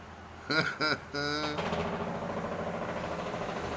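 Homemade belt grinder driven by an old washing-machine electric motor, switched on about one and a half seconds in and then running steadily, turning the wooden drive wheel and belt.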